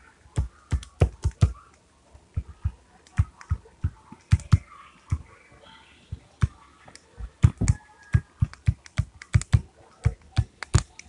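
Stylus tip tapping and clicking on a tablet screen during handwriting: a scatter of short, sharp, irregular clicks, about two or three a second, with a brief lull midway.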